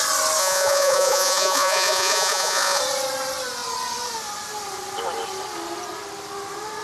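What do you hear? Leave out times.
ZMR250 racing quadcopter's brushless motors and propellers whining in flight, the pitch rising and falling with throttle.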